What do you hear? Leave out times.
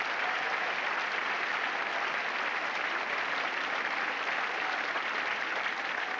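A large tennis crowd applauding steadily, a dense sustained clapping.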